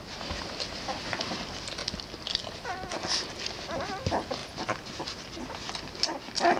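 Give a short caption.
Ten-day-old Labrador puppies suckling from their mother: a scatter of brief high squeaks, some falling in pitch, mixed with many small wet clicks of nursing.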